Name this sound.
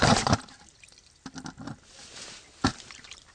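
water splashing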